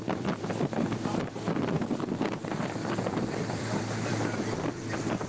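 Motorboat running fast: a steady engine hum under heavy wind buffeting on the microphone and rushing water.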